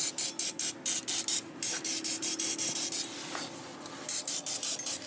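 Aerosol can of Fluid Film rust inhibitor spraying in quick short hissing bursts, about two or three a second with brief gaps between them.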